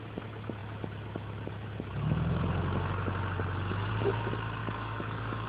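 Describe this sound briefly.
Lamborghini Cross 70 tractor's diesel engine running as it works a front loader bucket in deep snow, its speed rising and falling with the load.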